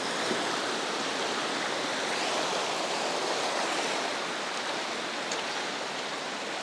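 Small mountain creek running over rocks: a steady wash of flowing water.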